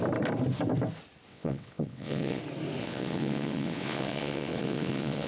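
Freshly sawn boards clattering as they are set down on a stack on a tractor's pallet forks, then two sharp wooden knocks. After that, a steady rushing noise runs on.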